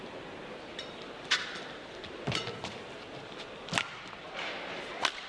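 Badminton rackets striking a shuttlecock in a rally: four sharp hits about a second to a second and a half apart, over a steady low arena background.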